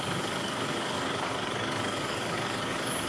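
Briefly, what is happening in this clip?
Tool and cutter grinder running with a freshly fitted grinding wheel being dressed.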